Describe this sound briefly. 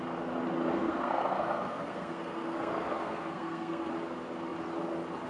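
Helicopter flying overhead.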